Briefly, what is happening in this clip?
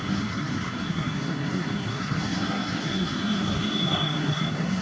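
Moong dal deep-frying in a large iron kadhai of hot oil, a steady loud sizzle and bubbling over the low rumble of the fire burning in the clay stove beneath.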